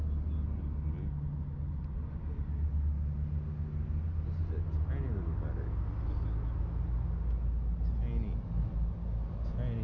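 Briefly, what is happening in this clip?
A car engine running steadily with a low hum, with muffled talk at times.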